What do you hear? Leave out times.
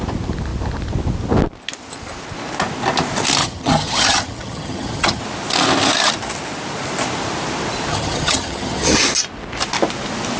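Metal clinks and rattles from a sheet-metal support bracket and screws being fitted to an air-handler coil cabinet.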